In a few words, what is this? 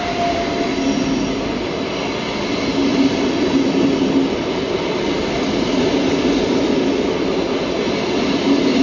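train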